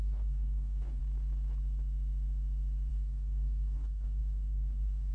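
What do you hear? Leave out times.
Steady low electrical hum, the loudest sound throughout, with a few faint clicks.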